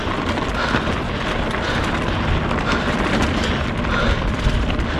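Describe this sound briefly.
Wind buffeting the microphone of a camera on a moving bicycle, a steady rumbling rush with road noise underneath.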